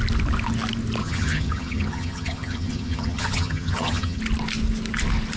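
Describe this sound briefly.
Water trickling and lapping around a canoe moving through very shallow water, with many scattered sharp ticks and drips and a steady low hum underneath.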